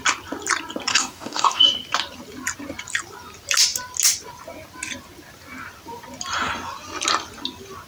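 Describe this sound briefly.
A person eating snow crab legs: chewing, with many sharp, irregular clicks and cracks as the crab shell is broken and pulled apart by hand.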